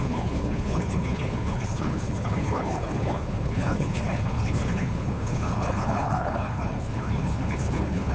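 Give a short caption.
Inside the cab of a 2007 Dodge Ram 3500 pickup under way: steady engine and road drone.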